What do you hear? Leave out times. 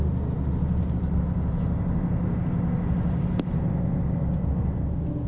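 Diesel train running steadily along the line.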